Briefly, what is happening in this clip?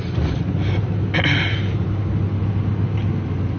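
A car's engine and road noise heard from inside the cabin while driving.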